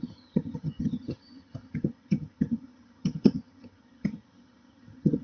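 Typing on a computer keyboard: a run of irregular key clicks that thins out after about four seconds, with a couple of last taps near the end.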